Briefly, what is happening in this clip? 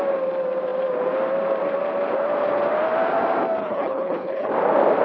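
FPV quadcopter's brushless motors and propellers whining steadily under a rush of air, the pitch wavering slightly with throttle, recorded on the drone's onboard camera.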